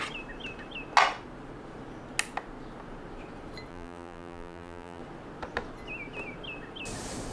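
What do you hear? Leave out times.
Eggs being cracked on the rim of a stainless steel bowl: scattered sharp taps and shell cracks.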